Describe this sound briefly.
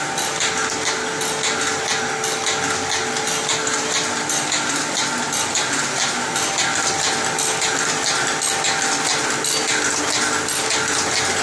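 Bobst Domino 100 folder-gluer running a four-corner box test run: a steady, fast, even mechanical clatter with a few faint steady tones under it.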